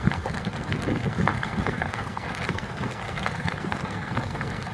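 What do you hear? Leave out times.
Large building fire burning steadily, a dense run of small cracks and pops over a constant rushing noise.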